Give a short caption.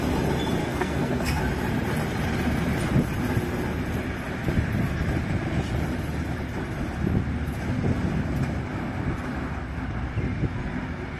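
Container freight train rolling slowly past on an industrial siding: wagon wheels rumbling over the rails.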